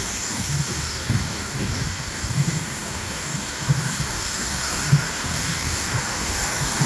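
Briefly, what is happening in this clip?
Steady hiss of steam venting from geothermal vents and hot springs, with soft, irregular low rumbles underneath.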